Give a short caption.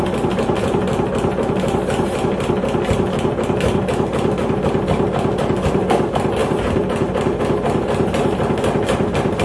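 Sheet metal flanging machine running steadily with a fast, even clatter as its rollers turn a flange along the edge of a sheet metal panel.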